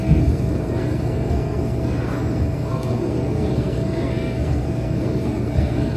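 Steady low engine rumble with a faint steady whine above it.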